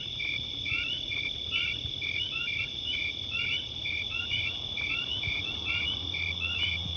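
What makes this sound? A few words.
cricket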